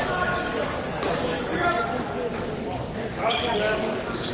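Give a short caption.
Many voices of a gym crowd and players talking and calling out, echoing in the large hall, with a basketball bouncing on the hardwood court.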